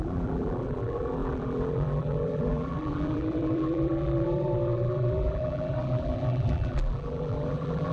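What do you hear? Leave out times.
BMW M2 Competition's 3.0-litre twin-turbo inline-six accelerating hard in third gear, its pitch rising steadily toward the redline.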